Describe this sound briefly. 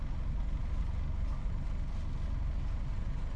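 Diesel engine of a Mitsubishi Fuso Aero Star KC-MP747 city bus heard from inside the cabin, running under load with a heavy low rumble and faint whine.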